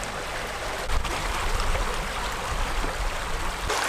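Shallow spring-fed creek running over rocks, a steady rush of water. From about a second in until near the end, a low rumbling sits under it. Near the end the water sound turns abruptly brighter.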